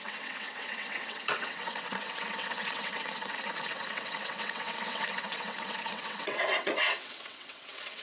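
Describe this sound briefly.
Beaten egg sizzling in a hot nonstick frying pan for a Korean rolled omelette. Utensils tap sharply against the pan now and then.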